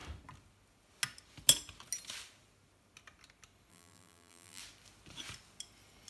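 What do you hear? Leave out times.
Metal parts of a lathe headstock clinking and knocking under hand work: scattered short clicks in a few clusters.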